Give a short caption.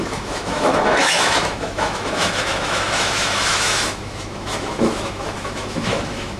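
Cardboard box sliding up and off polystyrene foam packing: cardboard rubbing and scraping on foam, with scattered knocks.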